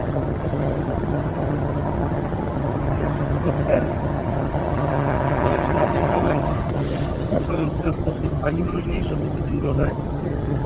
Poznan, UAM Campus. - drone testing
a couple playing with a small, agile drone. they are flying it over the campus and back. just testing how it works I guess. the sound of drones becomes more and more recognizable and common. something that was not known just a few years ago.
about 50m away a guy is teaching other guy how to ride roller skates, you can clearly hear their conversation, muffled only by the sound of a truck and the drone
(roland r-07)